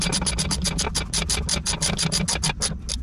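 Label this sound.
ratchet wrench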